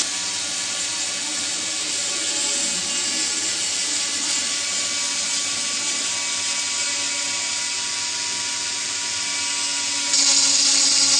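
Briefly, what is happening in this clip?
Dremel-type rotary tool spinning at high speed with a steady high whine, driving the cutter of a homemade CNC engraver, while salvaged photocopier stepper motors hum in short moves of changing pitch as the axes travel.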